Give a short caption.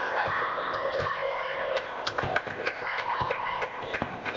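A basketball dribbled and bouncing on a gym's hardwood floor, repeatedly, during play, with players' and spectators' voices in the echoing hall.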